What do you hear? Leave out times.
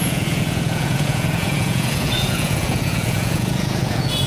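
Small two-wheeler engine running steadily, a low even hum with no revving.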